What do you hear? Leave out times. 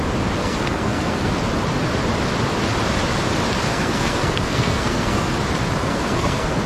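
Ocean surf breaking and washing over shallow sand: a steady rushing noise, with wind buffeting the microphone.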